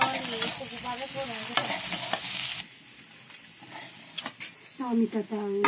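A spatula stirring potatoes frying in an iron pan over a wood fire, with sizzling and sharp scraping clicks against the metal. A louder pitched sound comes in a little after four and a half seconds in.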